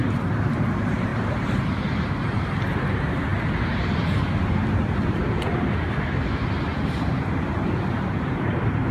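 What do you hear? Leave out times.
Steady outdoor background noise: a low, even rumble with no speech.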